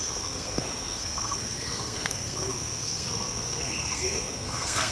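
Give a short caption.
Rural outdoor ambience: a steady, high-pitched insect trill with faint short chirps repeating through it.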